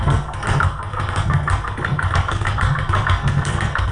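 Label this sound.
speed bag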